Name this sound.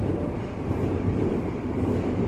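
subway train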